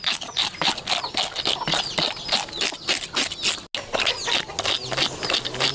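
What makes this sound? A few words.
fish scaling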